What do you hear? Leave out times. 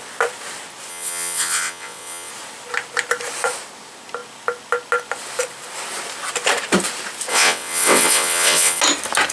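Old McCulloch 250 two-stroke chainsaw, unstarted for 16 years, being spun over with an electric drill in place of its broken starter: a short loud burst, a brief stop.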